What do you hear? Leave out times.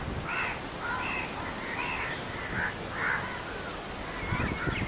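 Crows cawing repeatedly, faint.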